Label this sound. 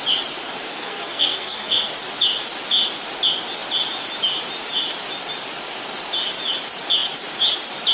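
bird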